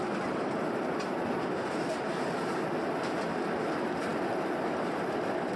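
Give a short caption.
Airliner cabin noise: a loud, steady rush of engines and airflow heard from a passenger seat, with a few faint clicks and rattles.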